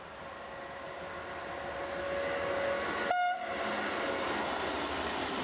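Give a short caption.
Pesa Gama 111Eo electric locomotive hauling a long train of open coal wagons, approaching and growing steadily louder.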